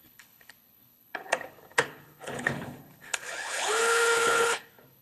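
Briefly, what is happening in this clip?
A few clicks and taps.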